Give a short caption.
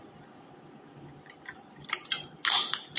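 Thin aluminum soda-can sheet crinkling and crackling in the hands as it is folded, a few sharp crinkles at a time.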